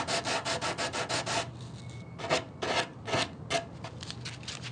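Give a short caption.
Hand sanding with a folded sheet of sandpaper, smoothing dried epoxy putty on the corner of a veneered wooden table leaf.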